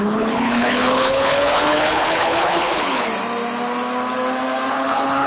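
Cars launching in a street drag race: an engine at full throttle climbs steadily in pitch, drops sharply at an upshift about three seconds in, then climbs again as the cars pull away.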